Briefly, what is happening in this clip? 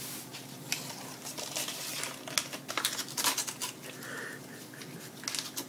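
A cat chewing and tearing a sheet of paper.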